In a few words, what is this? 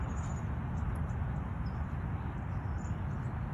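birds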